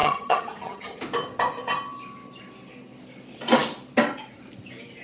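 Kitchen dishes and utensils clattering: a string of clinks and knocks, one leaving a ringing tone for about a second and a half, and a louder clatter just before three and a half seconds in.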